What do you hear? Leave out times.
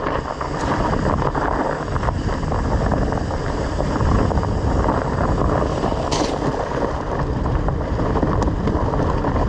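Mountain bike rolling along a dirt trail covered in dry leaves: steady rushing wind on the camera microphone, with tyre rumble and small knocks and rattles from the bike over the rough ground.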